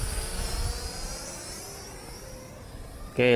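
Visuo Zen Mini GPS drone's propellers whining as it flies fast at its speed-2 setting into the wind, several high tones bending in pitch and fading as it moves away. Wind rumbles on the microphone underneath.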